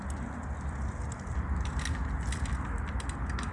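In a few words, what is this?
crow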